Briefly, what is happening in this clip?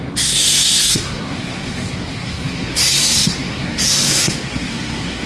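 Three short blasts of compressed air hissing, each starting and stopping abruptly.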